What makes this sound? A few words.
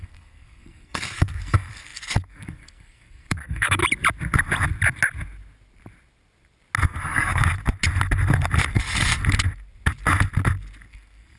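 wind and skis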